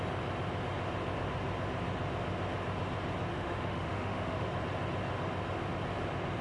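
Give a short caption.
Ship's engine-room machinery running steadily: a loud, constant drone with several steady hum tones underneath and no distinct knocks or changes.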